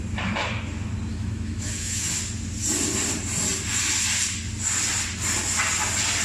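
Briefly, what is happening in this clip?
Automated assembly machine running: a steady low hum and a high whine, with repeated short hisses of compressed air from its pneumatic valves and cylinders. Past the two-thirds mark the hisses and clicks come quickly and close together, and it gets louder.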